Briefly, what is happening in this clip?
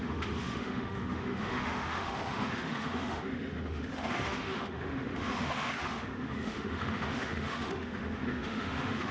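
A hand float scraping across wet concrete in repeated back-and-forth strokes as the slab surface is smoothed, each stroke a short scratchy swish. A steady engine-like drone runs underneath.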